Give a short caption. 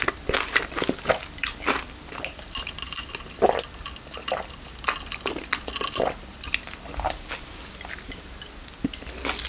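Mouth sounds of chewing, with wet lip smacks and clicks.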